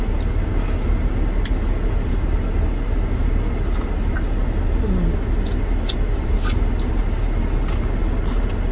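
Steady low rumble inside a parked minivan's cabin, from the running van, with scattered small clicks and smacks of chewing and handling food close to the microphone.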